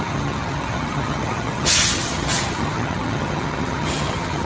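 Coach bus engine idling with a steady low rumble, broken by three short hisses of released air: two close together about one and a half seconds in, the first the loudest, and one more near the end.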